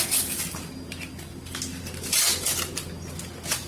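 Panini sticker packet being torn open by hand: two short ripping sounds, one at the start and one about two and a half seconds in, then a faint tick near the end.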